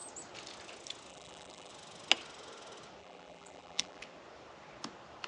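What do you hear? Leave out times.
Small birds pecking and cracking seeds at a bird feeder close to the microphone.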